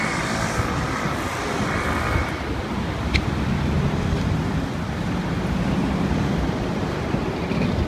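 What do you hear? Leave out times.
Steady rumble of city road traffic.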